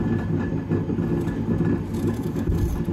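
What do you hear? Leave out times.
A steady low mechanical hum with a few short knocks and scrapes of a knife on a cutting board as vegetables are trimmed.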